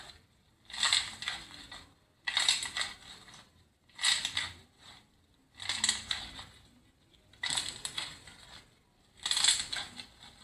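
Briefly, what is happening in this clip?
Iceberg slime crackling and crunching as hands squeeze and fold it.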